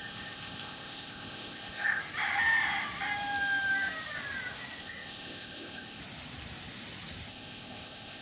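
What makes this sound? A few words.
rooster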